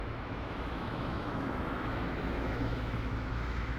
Ascolto il tuo cuore, città. I listen to your heart, city. Several chapters **SCROLL DOWN FOR ALL RECORDINGS** - It’s six o’clock with bells on Thursday in the time of COVID19 Soundwalk
"It’s six o’clock with bells on Thursday in the time of COVID19" Soundwalk
Chapter XXXVIII of Ascolto il tuo cuore, città. I listen to your heart, city
Thursday April 9th 2020. San Salvario district Turin, walking to Corso Vittorio Emanuele II and back, thirty days after emergency disposition due to the epidemic of COVID19.
Start at 5:46 p.m. end at 6:18 p.m. duration of recording 31'44''
The entire path is associated with a synchronized GPS track recorded in the (kmz, kml, gpx) files downloadable here: